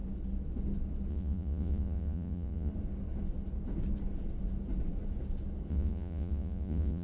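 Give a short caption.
Cabin running noise of a KiHa 182 diesel railcar coasting at about 85 km/h: a steady low rumble of wheels on rail with a steady hum, its DML30HSJ twelve-cylinder diesel idling rather than under power.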